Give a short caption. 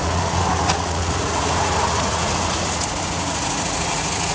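A 2000 Dodge Ram 2500's V8 idling steadily.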